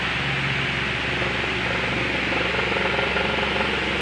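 Steady hiss with a faint low hum and no speech: background noise of a recording.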